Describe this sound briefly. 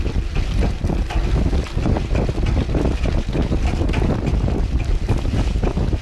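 Wind buffeting a GoPro action camera's microphone while a cross-country mountain bike is ridden at race pace on a gravel fire road, with a continual irregular rattle and clatter from the bike and tyres over the rough surface.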